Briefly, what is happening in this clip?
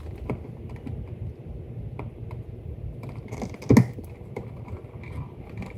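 Hand tools working a plastic old-work (butterfly) electrical box set in drywall: a screwdriver turning its mounting screws and pliers gripping the box, giving a run of small clicks and scrapes. Four sharper clicks stand out, at irregular intervals.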